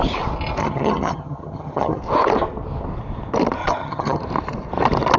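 A salvaged metal railing section scraping and knocking on concrete as it is handled and moved, giving irregular scrapes and sharp knocks.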